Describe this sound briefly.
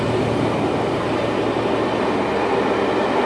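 Full-size loco-hauled passenger train passing at speed.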